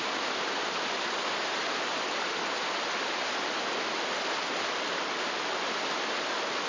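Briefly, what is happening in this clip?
Whitewater rapids rushing over rock, a steady, loud rush of falling water.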